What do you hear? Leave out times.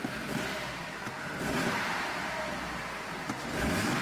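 Ford Galaxy's 2.3-litre petrol four-cylinder engine (Y5B) running just after starting.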